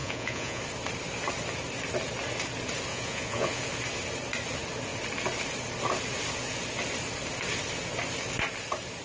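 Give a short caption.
Bean sprouts and julienned carrots sizzling in a wok, stirred with a wooden spatula that scrapes and taps against the pan.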